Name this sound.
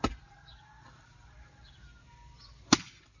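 hoe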